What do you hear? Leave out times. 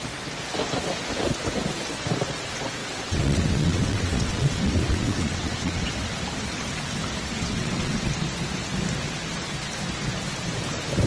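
Steady rain falling in a thunderstorm, with several long rolls of deep thunder rumbling over it.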